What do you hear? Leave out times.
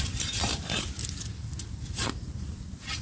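Weeds being pulled up by hand from loose soil: a few short crackling rips as roots tear free and dirt drops off.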